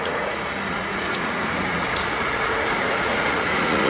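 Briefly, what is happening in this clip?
Caledonian Railway 812 Class 0-6-0 steam locomotive No. 828 pulling away and running past.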